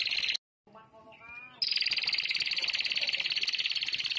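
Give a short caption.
Female prenjak (prinia) call, a rapid buzzing ticking trill used as a lure call.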